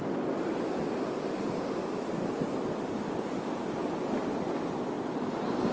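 Mediterranean sea surf washing against a rocky shore, a steady rushing noise, with wind buffeting the microphone.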